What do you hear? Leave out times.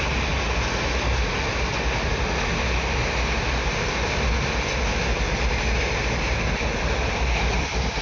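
Passenger train running across a river bridge: a steady rumble of wheels and coaches.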